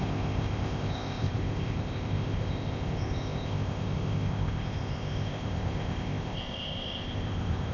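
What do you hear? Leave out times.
Dense city traffic heard from a moving motorcycle: a steady low rumble of engines.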